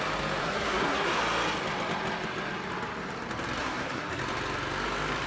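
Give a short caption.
Old Kinetic Honda scooter's small two-stroke engine running just after a hard kickstart, idling with its pitch rising and falling several times as the throttle is worked.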